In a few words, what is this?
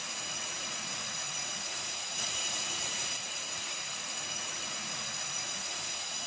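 cicada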